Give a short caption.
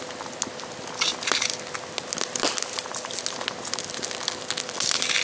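Campfire crackling.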